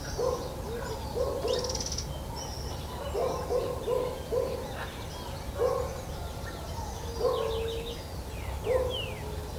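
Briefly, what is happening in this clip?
Birds calling at a seed feeder: short runs of low, quick notes.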